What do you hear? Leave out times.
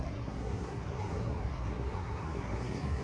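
MTR Island Line M-Train (a Metro-Cammell electric multiple unit) running through a tunnel, heard from inside the car: a steady low rumble of wheels and running gear that grows slowly louder.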